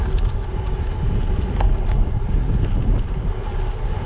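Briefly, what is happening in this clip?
Steady wind noise buffeting a GoPro's microphone while a gravel bike rolls along, over the rumble of its tyres on a gravel path.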